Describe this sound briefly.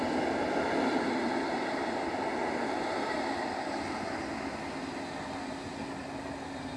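Passenger train passing behind a MÁV class 480 Bombardier Traxx electric locomotive.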